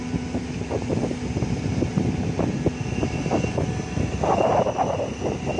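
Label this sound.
excavator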